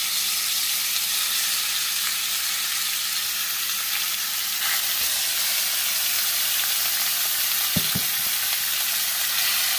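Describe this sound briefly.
Seasoned chicken breasts sizzling steadily in a hot cast-iron grill pan as more pieces are laid in.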